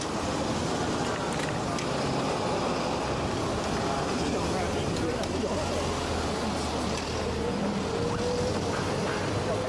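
Steady trackside rumble of an electric commuter train running on the line, mixed with street traffic noise, with a faint steady whine coming in near the end.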